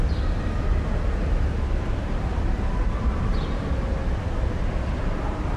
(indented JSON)
{
  "title": "Atocha station in Madrid Spain",
  "date": "2008-10-29 00:04:00",
  "description": "Atocha train station, the site of the bombings in 2004 in Madrid Spain",
  "latitude": "40.41",
  "longitude": "-3.69",
  "altitude": "633",
  "timezone": "Europe/Berlin"
}